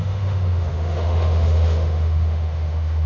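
A car engine idling: a steady low hum that drops slightly in pitch and grows louder about half a second in, with a rushing noise that swells and fades over the next second or so.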